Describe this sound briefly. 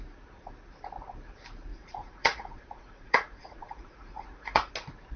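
Plastic DVD case being handled: four sharp plastic clicks over a soft rustle of the paper cover insert.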